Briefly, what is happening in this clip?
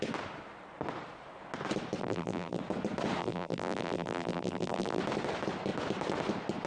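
Fireworks display firing continuously: a dense run of bangs and crackling from aerial bursts.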